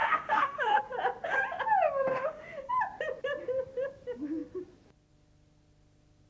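People laughing and giggling, with quick pulsed bursts of voice. The sound cuts off suddenly about four and a half seconds in, leaving only a faint steady hum.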